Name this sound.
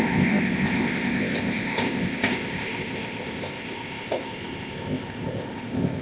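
train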